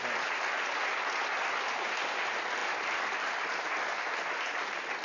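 An audience applauding steadily, many hands clapping together.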